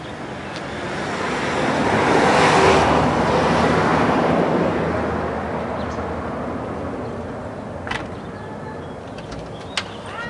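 A vehicle passing by: a broad rush of noise that swells to its loudest about three seconds in and fades away over the next few seconds.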